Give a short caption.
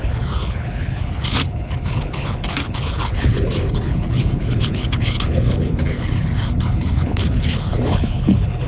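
A pencil's eraser end dragging and poking through fine white sand.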